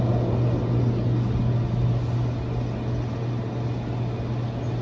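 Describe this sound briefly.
Steady low hum with an even hiss, a constant machine or room background noise such as a fan or appliance running.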